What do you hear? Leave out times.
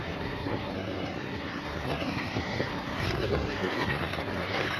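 Glacial meltwater stream rushing over a rocky bed, a steady rush of water, with a few faint clicks.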